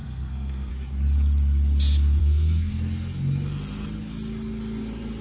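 Low, steady rumble with a faint mechanical hum, swelling louder for about a second and a half a little over half a second in, with a brief high hiss in the middle.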